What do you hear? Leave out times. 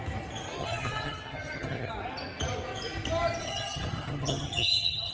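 Basketball bouncing on a hardwood gym floor during play, with voices of spectators and players carrying in the large, echoing hall.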